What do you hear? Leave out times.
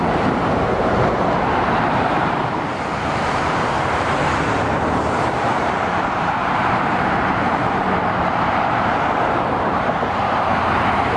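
Continuous motorway traffic: lorries and cars passing below, a steady roar of tyres on the road with a low diesel engine hum from the lorries at times.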